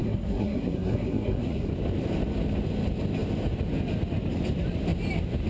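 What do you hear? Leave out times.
Motorboat engine running steadily at slow cruising speed, a constant low drone.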